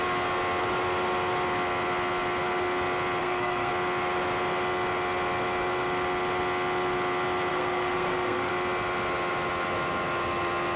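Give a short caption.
Sport motorcycle's engine held at high revs at motorway speed, a steady high-pitched drone.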